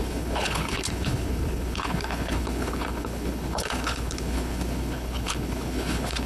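Sporadic small clicks and crinkles of food wrappers being handled, irregular and light, over a steady low background hum.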